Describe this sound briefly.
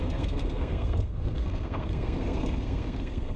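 Mountain bike riding down a rough downhill trail: tyres crunching over stones and gravel, with the bike rattling and clattering over the bumps.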